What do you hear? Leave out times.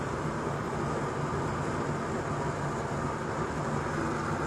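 Homemade waste-oil stove burning used engine oil with forced air: a steady blower-and-burner roar with a constant low hum underneath.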